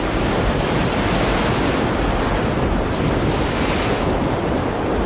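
Storm-force wind and heavy breaking seas: a continuous loud rush of wind and surf, with low rumbling wind buffeting on the microphone. A brighter hissing surge comes about three seconds in.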